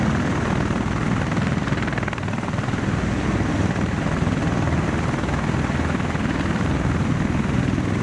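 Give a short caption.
MV-22B Osprey tiltrotors taxiing in helicopter mode, their proprotors and Rolls-Royce AE1107C turboshaft engines running with a steady, heavy rotor noise, blended with other rotorcraft running on the flight line.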